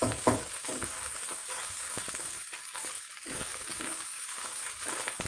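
Egg fried rice sizzling with a steady hiss in a metal kadai over a high gas flame. A spatula stirs the rice and clicks against the pan several times in the first second and once more near the end.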